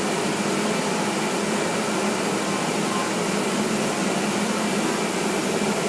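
Steady machine hum with an even hiss from a driven-wheel fabric-cutting machine running, with no separate strikes or changes.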